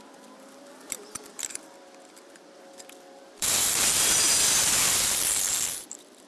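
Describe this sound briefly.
Angle grinder cutting into a steel lawnmower blade in several passes.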